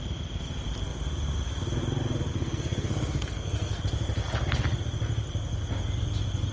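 Night insects giving a steady high-pitched trill, over a low rumble that swells in the middle and then fades.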